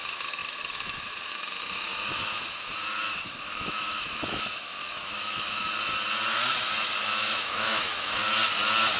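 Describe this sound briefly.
Twin 49cc pocket-bike engines on a motorized drift trike running and revving up and down, heard from a following car.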